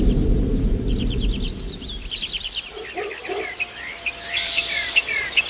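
Small birds chirping in many quick, high notes, several of them sliding down in pitch. A low rumble fades away over the first two seconds.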